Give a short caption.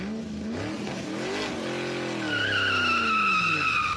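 Sports car engine revving up and down.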